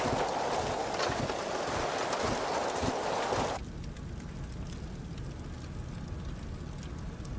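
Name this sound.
clatter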